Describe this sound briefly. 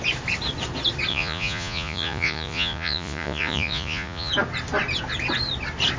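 A small flock of young chickens peeping.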